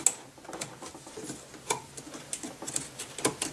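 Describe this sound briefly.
Thin steel wire fan clip being worked by hand into the aluminium fins of a tower CPU cooler: an irregular run of small clicks, scratches and metallic scrapes.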